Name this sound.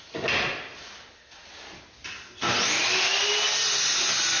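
power tool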